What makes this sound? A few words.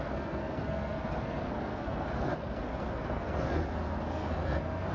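truck engine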